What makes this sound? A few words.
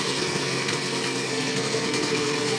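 scooter engine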